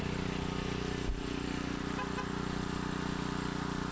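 A small portable generator engine running steadily at a constant pitch, powering a traffic light. There is a single thump about a second in.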